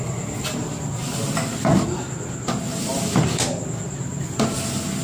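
Hands pressing a vinyl sticker onto a sheet-metal sign box, making several scattered knocks against the metal panel, the sharpest about one and a half seconds in.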